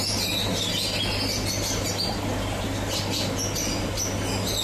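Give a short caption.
Small birds chirping and twittering in repeated short spells, over a steady low hum.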